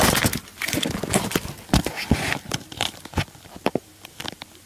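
Handling noise from the recording phone being moved and set in place: a burst of loud knocks and rustles at the start, then scattered clicks and bumps that thin out and stop before the end.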